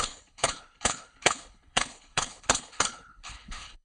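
A rapid string of about ten gunshots, roughly two or three a second, several followed by the brief ring of steel targets being hit. The sound cuts off suddenly at the end.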